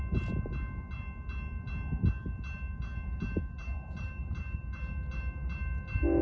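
Level-crossing warning bell ringing in a steady, fast rhythm of about two to three strikes a second, over a low rumble. About six seconds in, an approaching BNSF diesel freight locomotive's multi-note air horn starts sounding and holds, louder than the bell.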